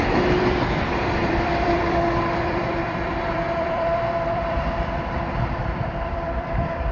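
Passenger train passing: historic coaches and a trailing BB 67611 diesel locomotive rolling by on the rails with a steady rumble, a few steady tones running over it. The sound grows a little fainter toward the end as the train draws away.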